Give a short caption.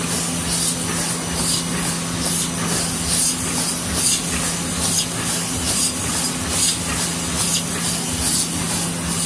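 ACE interfold dispenser napkin machine with lamination and two-colour printing running at speed: a steady hum with a hiss over it and a fast, irregular ticking from the folding and roller sections.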